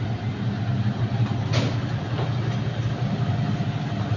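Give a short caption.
Street traffic: a steady low engine rumble from passing vehicles, swelling a little now and then.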